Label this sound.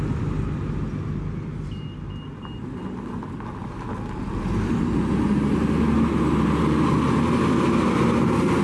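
bus engine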